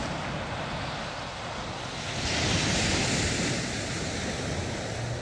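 Small sea waves breaking and washing up a sandy beach, a steady hiss with one wave surging louder about halfway through.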